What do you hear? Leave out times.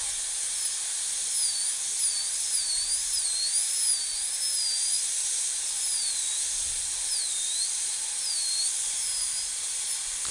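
High-speed dental handpiece whining over a steady spray hiss, its pitch dipping and rising again and again as the chamfer bur bites into the tooth and lets off, cutting down the tooth for a crown preparation.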